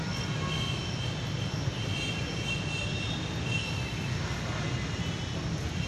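A steady low rumble, with faint high tones coming and going above it.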